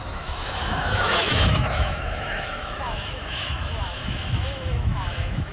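Wemotec 100 mm electric ducted fan of a Black Horse Viper XL RC jet passing low and fast: a high whine over a rush of air that swells to a peak about one and a half seconds in. As it goes by the whine drops slightly in pitch, then the sound fades as the jet climbs away.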